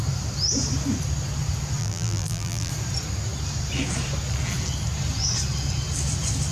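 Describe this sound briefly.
Outdoor ambience.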